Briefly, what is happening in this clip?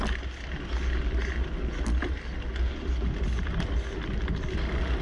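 Mountain bike riding along a dirt singletrack.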